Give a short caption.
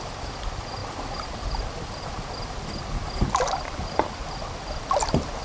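Water lapping against the side of a bass boat with a few soft knocks.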